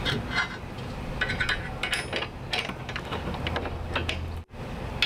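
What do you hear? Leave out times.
Six-millimetre Allen bolts being turned in by hand through a metal tailgate bracket, with irregular small metal clicks and scrapes as the threads are started finger-tight.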